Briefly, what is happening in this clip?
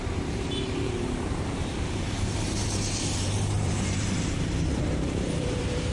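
Scania K360iB coach's diesel engine running as the bus turns in and moves onto a petrol station forecourt, with other road traffic around it.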